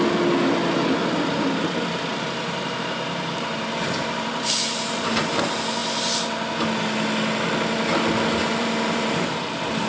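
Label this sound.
garbage truck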